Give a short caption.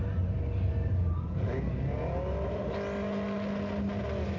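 A pickup truck and a car launching side by side down a drag strip.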